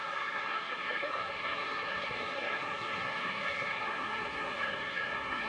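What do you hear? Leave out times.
Sirens of fire brigade emergency vehicles sounding continuously as they drive off, several steady tones heard at once.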